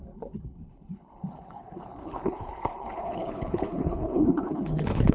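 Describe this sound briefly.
Sea water splashing at the surface.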